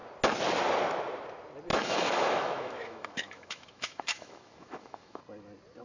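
Two gunshots about a second and a half apart, each with a long fading echo, followed by several faint short sharp ticks.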